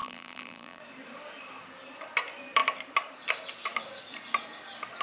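Light metallic clicks and ticks from a hex key working at the rotary hook of a Prodigy longarm quilting machine as the hook is loosened for removal. The clicks are scattered and faint, about a dozen, mostly in the second half.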